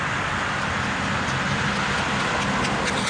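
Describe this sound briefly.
A small terrier-type dog playing in a grassy yard.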